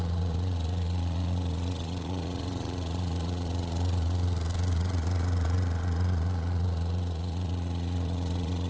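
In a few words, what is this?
lawn mower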